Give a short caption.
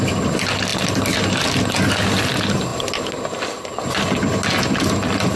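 Snail shells clicking and rattling against a metal wok as they are stirred with a wooden spatula while frying in a spice paste, with sizzling. A steady low hum runs underneath.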